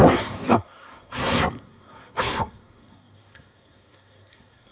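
Three sharp puffs of breath blowing out candles, about a second apart, the first the loudest.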